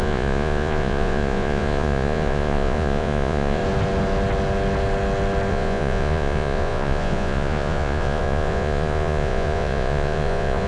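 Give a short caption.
Motorcycle engine running while riding, with wind and road rumble.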